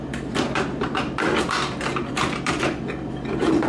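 Metal kitchen utensils clinking and clattering as a hand rummages through a cluttered utensil drawer, a run of irregular sharp clicks.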